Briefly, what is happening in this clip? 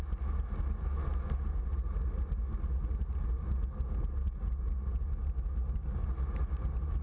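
Steady wind buffeting on the camera microphone from riding in the rain, a heavy low rumble that never lets up, with a faint steady hum underneath.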